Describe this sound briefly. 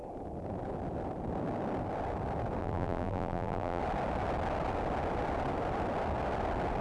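Heavy wind noise buffeting the camera's microphone while riding down a snow slope.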